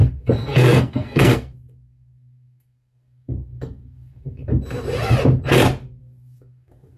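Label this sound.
cordless drill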